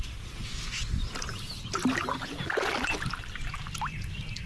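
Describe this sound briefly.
Water splashing and sloshing against the side of a canoe, with small knocks and clicks against the hull.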